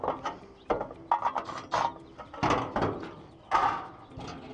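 A run of irregular knocks and clunks, about ten in all and loudest about two-thirds of the way through, as tools and fixture parts are handled in a steel lift basket.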